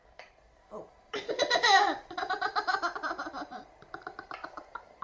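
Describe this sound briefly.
A toddler laughing.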